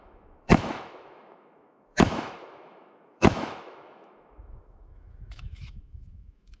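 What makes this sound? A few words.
pistol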